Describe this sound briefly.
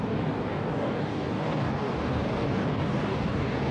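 Heavy ocean surf: big waves breaking in a steady rushing roar, with wind on the microphone.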